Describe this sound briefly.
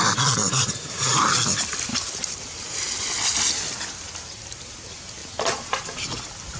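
Macaque cries.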